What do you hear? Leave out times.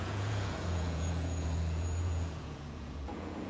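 City transit buses' engines running as the buses pull away and drive past, a low steady drone that shifts pitch a few times, in three short clips cut together.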